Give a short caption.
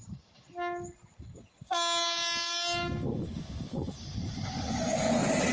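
Indian Railways WAP-7 electric locomotive sounding its horn: a short blast.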